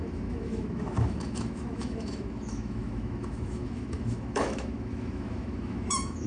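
Plastic toys being handled, giving a few sharp knocks, with a short squeak about six seconds in that is the loudest sound, over a low steady hum.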